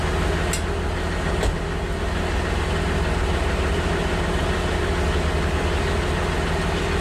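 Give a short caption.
Heavy truck's diesel engine idling steadily.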